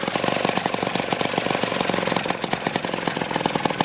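1950s Austin Villiers lawn mower's single-cylinder air-cooled engine running steadily, a loud rapid even firing beat, left to run until its petrol runs out.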